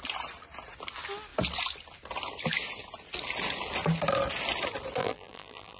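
Plastic bowl and water dipper being handled, giving a string of irregular sharp knocks and clatters, with a little water sloshing.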